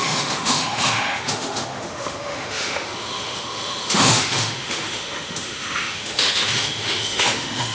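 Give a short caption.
A small motorbike engine running as the bike passes, with scattered metallic clinks and knocks from steel rebar being handled.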